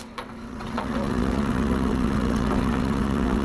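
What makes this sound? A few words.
vehicle engine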